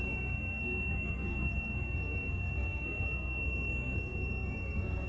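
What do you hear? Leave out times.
A high steady warning tone with a pulsing beep comes on as the dash switch is pressed.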